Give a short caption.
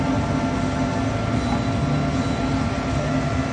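1976 German-made horizontal boring mill running, its spindle turning a boring bar.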